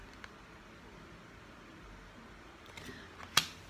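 Tarot cards handled and laid down on a cloth-covered table: faint card rustling with a couple of light clicks, then one sharp snap of a card about three and a half seconds in.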